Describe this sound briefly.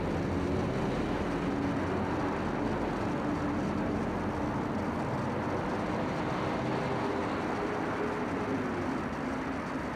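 Steady road-traffic rumble, with a faint engine hum that drifts slowly in pitch.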